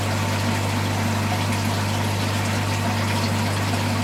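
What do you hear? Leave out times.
Aquarium pump humming steadily, with the wash of moving water over it.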